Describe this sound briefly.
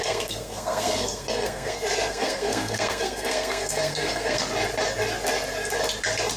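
Hot oil sizzling in a steel wok as food deep-fries. A steel ladle clinks and scrapes against the pan as oil is spooned over the pieces and they are lifted out, with a few sharp metal knocks.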